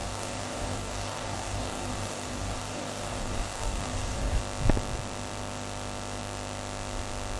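Steady electrical mains hum and faint hiss from the recording setup, with a single sharp click about four and a half seconds in.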